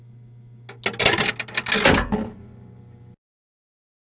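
A burst of mechanical clicking and clattering for about a second and a half, over a steady low hum. It stops abruptly about three seconds in.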